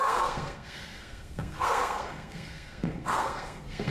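A man breathing out hard three times, roughly every one and a half seconds, from the exertion of weighted lunges. A couple of faint soft thuds come between the breaths.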